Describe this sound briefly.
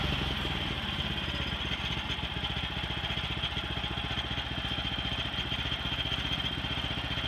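The gas engine of a Woodland Mills HM126 portable bandsaw sawmill running steadily while its band blade cuts through a log.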